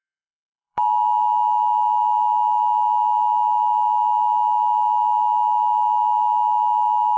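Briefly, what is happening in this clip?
Emergency Alert System SAME header.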